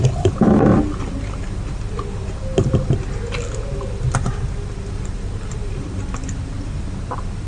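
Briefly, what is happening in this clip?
A person eating by hand, chewing fried fish with chopped raw onion and tomato close to the microphone: soft wet mouth clicks and smacks scattered throughout.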